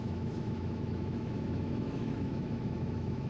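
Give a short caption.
Optare Tempo single-decker bus on the move: a steady low engine and road rumble with a constant high whine and a few sharp rattles.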